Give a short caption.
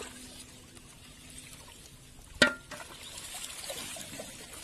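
Pond water splashing and trickling as plastic-bottle fish traps are lifted and handled in the shallows.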